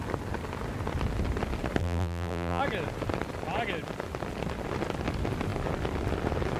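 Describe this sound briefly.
Heavy rain falling on the tarp over the tent, heard from inside.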